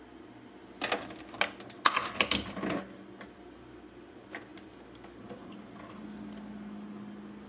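Keurig single-serve coffee maker being loaded and shut: a quick run of hard plastic clicks and clacks as the K-cup pod is seated and the lid closed. About five and a half seconds in, a steady low hum starts as the brewer begins to run.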